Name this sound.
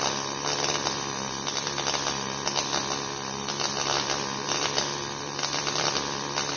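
welding arc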